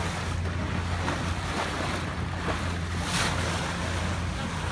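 Fast boat under way: a steady low engine drone under the rush of water along the hull and wind on the microphone, with one louder rush of noise about three seconds in.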